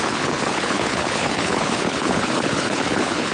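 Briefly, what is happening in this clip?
Steady rain falling on the forest and on the bushcraft shelter, heard from inside it: an even hiss with many single drops ticking through it.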